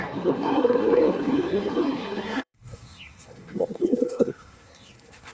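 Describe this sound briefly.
Andhra high-flyer pigeons cooing over and over.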